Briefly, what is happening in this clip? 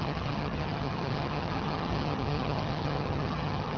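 Heavy rain pouring down steadily, a constant hiss of falling water.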